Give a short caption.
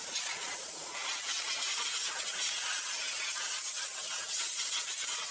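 Compressed-air spray gun with a suction-feed canister hissing steadily as it sprays cleaning solvent onto a truck axle's bare hub spindle, washing it down before the new wheel seal goes on.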